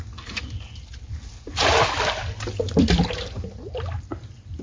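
A hand-thrown cast net splashing down onto shallow water about two seconds in, followed about a second later by a second, shorter splash.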